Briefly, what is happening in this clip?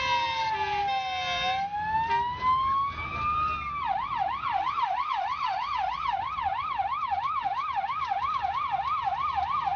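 Ambulance sirens heard from inside the vehicle on an emergency run.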